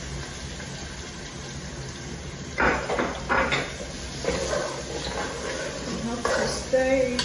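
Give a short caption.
Hot oil sizzling steadily in a cooking pot.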